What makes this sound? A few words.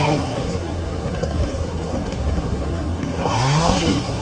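chainsaw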